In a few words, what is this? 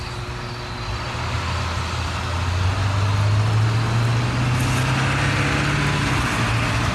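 engine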